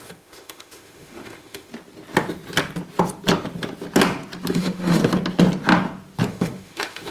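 Clicks, knocks and rattles of hard plastic as hands unclip the tumble dryer's drain pump unit and work it out of its plastic water trough. A run of sharp clicks, sparse at first and coming thick and loud from about two and a half seconds in.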